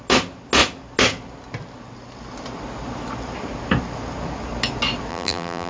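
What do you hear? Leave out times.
Hammer striking a steel punch on an old wall fan's electric motor housing, knocking out the fasteners that hold the casing together. The blows are sharp metallic strikes in quick runs of three to eight.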